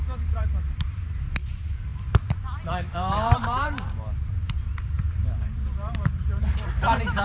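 A volleyball rally on sand: a string of sharp single smacks as the ball is hit by hands and arms, with players shouting about two and a half seconds in and again near the end, over a steady low rumble.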